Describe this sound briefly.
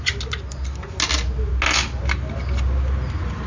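Sharp clicks, snaps and light metallic clinks from a Sony HD-E1 external hard drive being taken apart by hand. The plastic case is pried open with a metal pry tool, and the bare 2.5-inch hard disk and its metal cover plate are handled, over a low rumble.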